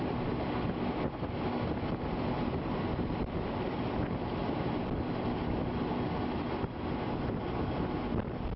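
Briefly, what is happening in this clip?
Steady, loud roar of a large tornado passing close by, a train-like rumble of wind with gusts buffeting the microphone. A few sharp ticks stand out from the roar.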